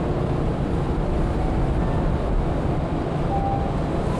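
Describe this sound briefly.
Steady low rumble of the Ogasawara Maru passenger ferry's machinery running as it lies alongside the pier, with wind buffeting the microphone.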